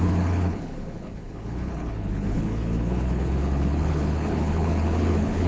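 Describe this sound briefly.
Car engine running steadily with a low drone, heard from inside the cabin.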